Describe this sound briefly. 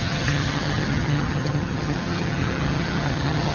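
Toyota car heard from inside the cabin while driving: steady engine and road noise.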